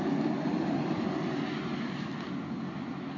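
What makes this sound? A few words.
vehicle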